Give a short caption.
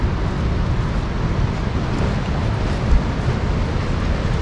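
Wind buffeting the microphone as a steady low rumble, over the wash of ocean surf and moving inlet water.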